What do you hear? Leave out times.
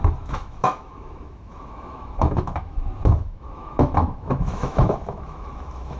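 Household belongings being rummaged through by hand: plastic storage tubs, cardboard boxes and a plastic-wrapped tray shifting against each other in irregular knocks, clunks and crinkly rustling.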